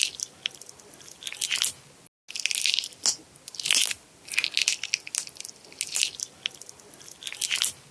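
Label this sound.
slime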